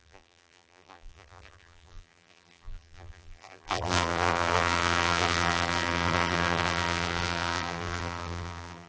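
A few knocks and rustles, then an electric water pump starts with a click about four seconds in and runs with a steady low motor hum under rushing water, stopping abruptly just before the end.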